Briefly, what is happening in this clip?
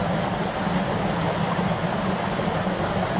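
Shallow water rushing steadily down a concrete spillway, a constant, even rushing noise.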